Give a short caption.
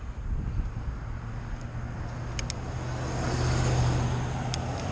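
Wind rumbling on the microphone while riding an electric bike along a roadside bike lane.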